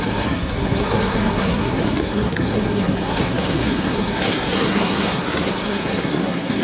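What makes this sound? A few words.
ocean waves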